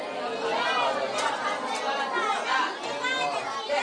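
A group of children reading a sentence aloud in unison, their many voices overlapping.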